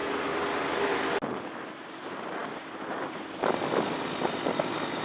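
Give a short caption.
Motorcycle engine running with road and wind noise, in several cut-together stretches.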